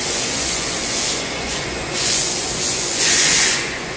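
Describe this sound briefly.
Steady machine-shop drone from running equipment.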